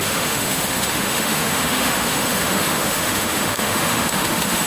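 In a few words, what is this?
fountain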